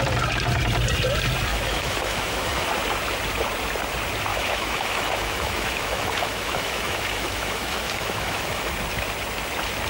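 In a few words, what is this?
pouring water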